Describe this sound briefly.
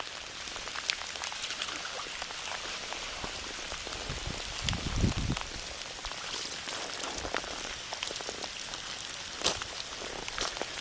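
Steady rain falling: an even hiss scattered with sharp ticks of single drops.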